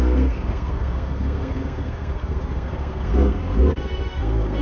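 Kawasaki ZX-10R's inline-four engine running under the rider at low speed, with three short throttle blips that rise in pitch: at the start, about three seconds in, and near the end.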